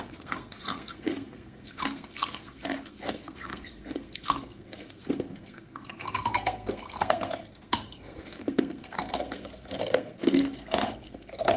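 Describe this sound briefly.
Clear ice cubes crunched between the teeth.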